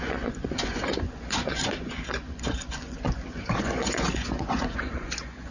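Close-miked chewing and biting of fries covered in chocolate and marshmallow sauce: faint, scattered small clicks and crunches.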